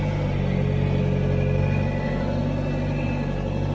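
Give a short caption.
Camper van's engine running steadily at low revs, heard from inside the cab, while the van creeps slowly under careful clutch control.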